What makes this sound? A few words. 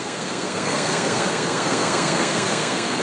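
ocean surf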